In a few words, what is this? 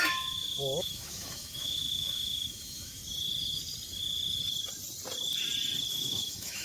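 insect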